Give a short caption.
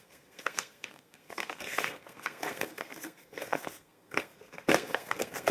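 A mailing package and its shipping papers crinkling and rustling in the hands as the package is slit open with a pocket knife and the papers are pulled out. It comes as irregular crackles.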